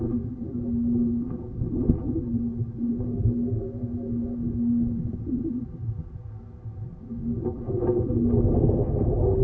Hill88 whistling railing, Headlands CA
rusted holes in an old railing become flutes in the wind
California, United States of America